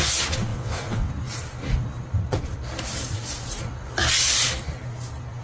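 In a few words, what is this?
spatula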